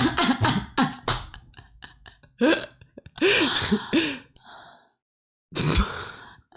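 Women laughing in short, separate bursts, with breathy, cough-like outbreaths between them.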